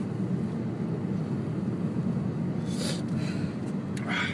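Steady low rumble of a car's cabin, with two sharp breaths from a person reeling from habanero heat: one about three seconds in and a heavier one near the end.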